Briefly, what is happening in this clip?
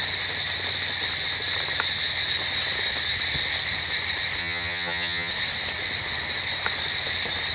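A dense chorus of frogs calling at night, many calls blending into one steady, unbroken high-pitched drone.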